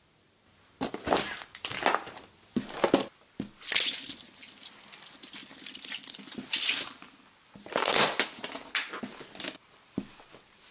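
A sneaker sole crushing small objects: an irregular run of crunches, crackles and squishes, with the loudest crunch about seven and a half seconds in.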